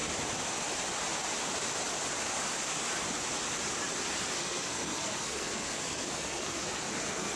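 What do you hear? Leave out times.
Ocean surf washing onto a sandy beach as a steady hiss, with wind buffeting the camera microphone.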